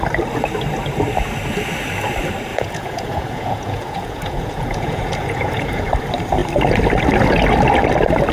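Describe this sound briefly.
Scuba diver breathing slowly through a regulator underwater.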